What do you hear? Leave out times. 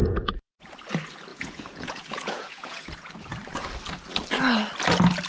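Muffled underwater sound of a river heard through a submerged camera: low rushing and gurgling water with irregular knocks and clicks while a snorkeler works among the rocks.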